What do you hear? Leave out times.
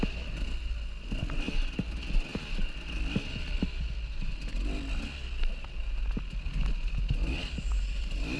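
KTM EXC 300 two-stroke enduro engine revving hard, its pitch rising and falling constantly with the throttle as the bike is ridden over a dirt course.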